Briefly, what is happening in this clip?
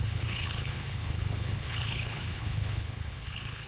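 Domestic cat purring close by.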